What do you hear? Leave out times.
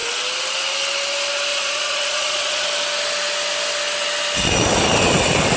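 Angle grinder with a cutoff wheel cutting through a steel fence post bracket. It makes two long, harsh cuts.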